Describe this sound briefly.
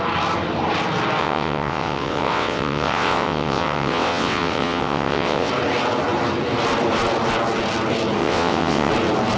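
F-22 Raptor fighter jet's twin turbofan engines, loud and continuous as the jet flies its display.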